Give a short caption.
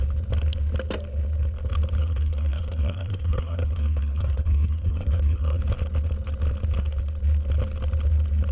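Mountain bike riding fast over a rough dirt forest track, heard through a camera mounted on the bike: a loud, steady low rumble of wind and ground noise on the microphone, with scattered rattles and knocks from the bike jolting over the surface.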